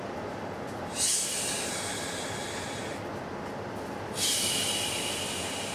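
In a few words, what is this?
hiss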